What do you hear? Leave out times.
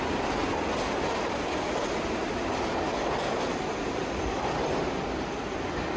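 R62A subway train pulling out of a station, its steel wheels clattering over the rail joints.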